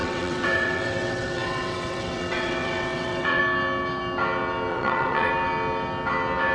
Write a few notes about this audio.
Easter, Church Bells, Grinder, Street